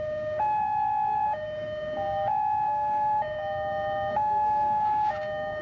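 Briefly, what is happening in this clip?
Railway level-crossing warning alarm sounding continuously, loud alternating high and low tones in a steady repeating pattern, signalling that the barriers are down for an approaching train.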